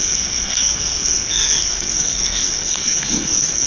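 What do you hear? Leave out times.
Crickets trilling steadily at a high pitch, with four sharp clicks scattered through and a few faint short chirps.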